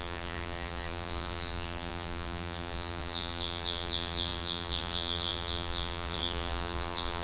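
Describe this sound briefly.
Wild songbirds singing.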